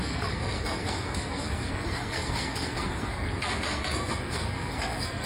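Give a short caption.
Irregular light tapping of raindrops.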